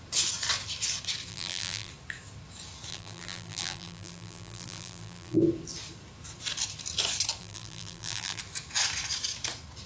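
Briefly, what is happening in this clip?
Folded paper rustling and scraping in short bursts as fingers crease and press the points of a paper star, with small clicks between.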